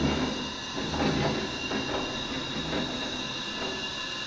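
Four-post car lift lowering a car: a steady hiss with a high, even whine over a low rumble, and a few faint knocks along the way.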